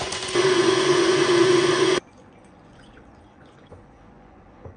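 Hot water pouring from a kettle into a glass over a teabag, stopping abruptly about two seconds in. After that come a few faint light taps.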